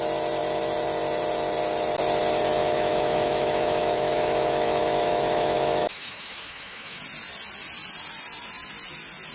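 Compressed-air paint spray gun hissing steadily while spraying, over the steady hum of a small piston air compressor. About six seconds in the compressor hum stops abruptly and only the spray hiss goes on.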